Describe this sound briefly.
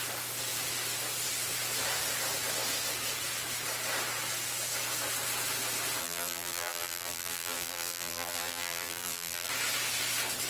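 Dog grooming blow dryer running steadily, its air rushing out of the hose nozzle over a low motor hum. The rush swells and eases a little as the nozzle moves through the dog's wet coat.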